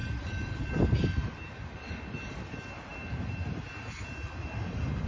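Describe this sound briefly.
A BNSF double-stack intermodal train's container well cars roll past close by, with a continuous rumble of steel wheels on the rails.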